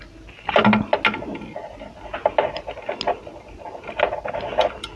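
VGA cable plug being pushed and worked into the VGA port of a plastic TV tuner box by hand: a quick cluster of clicks and knocks about a second in, then scattered single clicks of plastic and metal handling.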